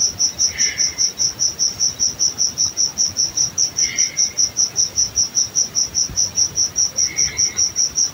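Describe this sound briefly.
Cricket chirping.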